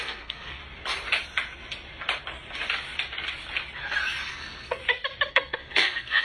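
Plastic cat track-ball toy clattering and knocking against a wooden floor as a cat struggles with one of its rings stuck around its neck: a run of irregular clicks and rattles, quickening about four and a half seconds in and again near the end.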